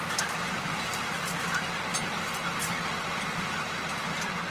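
Diesel tractor engine running steadily as it pulls a hay rake through cut hay, with scattered light clicks over the engine hum.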